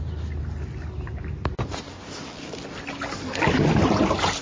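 Water splashing and trickling close beside a kayak, loudest from about three and a half seconds in. It comes after a quieter stretch with a faint low hum and a couple of sharp clicks.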